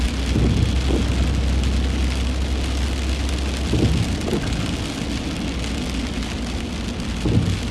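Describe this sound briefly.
Rain falling on a car's roof and windscreen, heard from inside the cabin, over a steady low hum of the engine and road.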